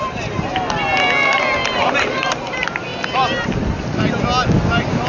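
Wind buffeting the camera microphone in low rumbling gusts, with faint distant voices calling across an open field.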